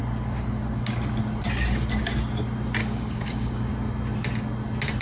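Scattered light clicks and taps as a hand and brush work at a watercolor paint tin on a wooden table, over a steady low hum.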